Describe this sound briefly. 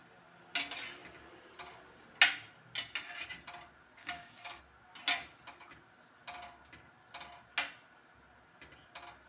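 Metal spoon clinking and scraping against a stainless steel frying pan while stirring coconut milk: a run of irregular taps, each with a short metallic ring.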